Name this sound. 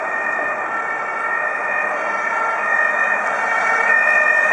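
fire truck siren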